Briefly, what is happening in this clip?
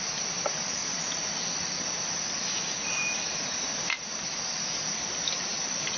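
Steady, high-pitched insect chorus of the tropical forest, with scattered light taps and scrapes of a wooden spoon in a metal bowl.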